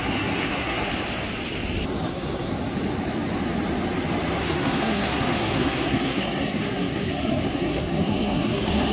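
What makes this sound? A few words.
ocean surf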